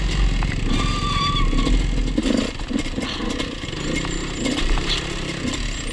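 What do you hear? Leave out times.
Dirt bike engine running under changing throttle while riding a rough gravel trail, with stones clattering under the tyres.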